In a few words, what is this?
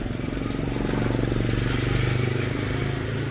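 vehicle engine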